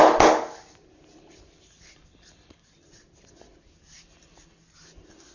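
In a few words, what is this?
massage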